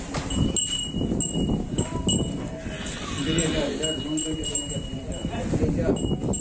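A large bull is led out of its stall on a rope, with hooves scuffing and shuffling, over a high chime-like ringing that repeats evenly about twice a second.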